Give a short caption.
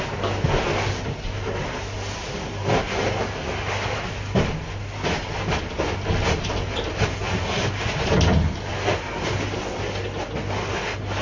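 Kitchen roll rubbing and wiping over a glass shower screen, with a few sharp knocks.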